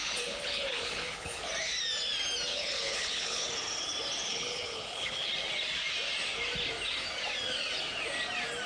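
Several birds singing at once: a dense chorus of quick, high, downward-sliding whistles overlapping throughout, with a lower short note repeated about once a second underneath.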